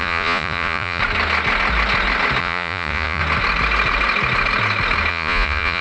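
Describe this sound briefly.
An SDLG wheel loader's diesel engine idling steadily, loud and close up in the open engine bay.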